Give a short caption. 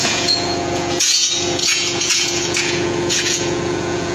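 Steady humming drone of a hydraulic metal-trimming press running, which drops out briefly several times, with clinks and knocks of steel parts being handled and fed into it.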